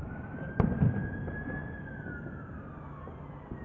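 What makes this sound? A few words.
firework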